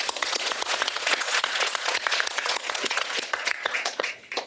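Audience applauding in a theatre, a dense patter of many hands clapping that thins out and stops near the end.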